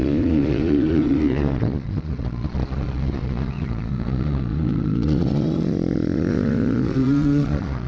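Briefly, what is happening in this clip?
TM Racing 300 cc two-stroke engine of a Honda CRF supermoto revving hard on a track.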